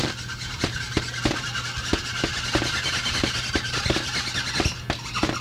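Noisy, distorted stretch of a lo-fi home-made band recording: squealing noise over a steady hum, with irregular sharp knocks about three a second, changing character near the end.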